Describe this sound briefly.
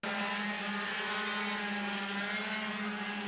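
Several 50cc two-stroke racing scooters running flat out, a high buzzing whose pitch rises and falls as they accelerate and ease for corners.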